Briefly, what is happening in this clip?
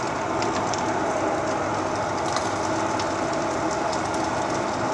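Lamb pieces sizzling steadily as they brown in hot oil in a heavy enamelled pot, with scattered sharp pops.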